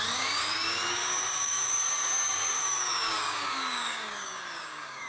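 Sebo Airbelt E1 Pet cylinder vacuum running with its small pet turbo brush fitted: a piercing whine climbs over the first two seconds as the motor and brush turbine spin up. It holds, then falls in pitch and fades from about three seconds in as they wind down.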